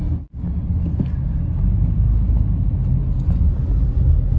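Steady low rumble of a Honda car driving, heard from inside the cabin: engine and road noise. The sound drops out for a moment about half a second in.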